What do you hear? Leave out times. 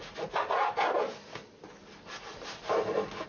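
A knife sawing through a freshly baked Ramadan pide on a wooden cutting board, its crisp sesame-topped crust rasping under the blade.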